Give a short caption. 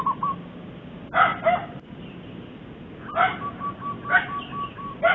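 Zebra doves calling.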